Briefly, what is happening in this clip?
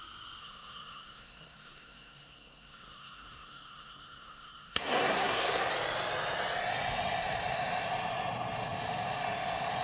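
Hand-held gas blowtorch.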